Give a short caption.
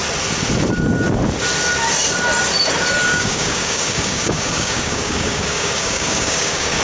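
Samsung tracked excavator running steadily while demolishing a building, with bouts of crunching and crashing sheet metal and debris. A reversing alarm beeps in three short runs.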